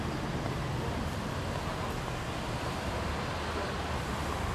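Steady city traffic noise: an even, low rumble of passing vehicles with a hiss over it.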